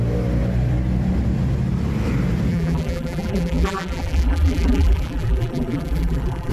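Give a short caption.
Engine of a passenger vehicle heard from inside while riding.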